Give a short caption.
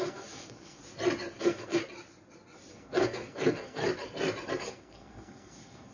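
Scissors cutting through stretch net lace fabric on a table: runs of rapid snipping strokes, separated by a few single sharp clicks.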